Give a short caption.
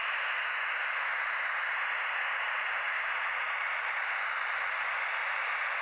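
Steady FM receiver hiss from a handheld VHF/UHF ham radio's speaker, squelch open and tuned to the AO-51 satellite downlink, with no voices coming through: only noise, no readable signal.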